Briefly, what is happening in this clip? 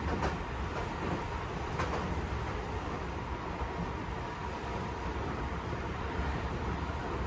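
Running sound of a Tobu 10000-series commuter train heard from inside the car: a steady rumble of wheels on rail.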